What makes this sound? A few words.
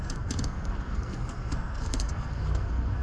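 fillet knife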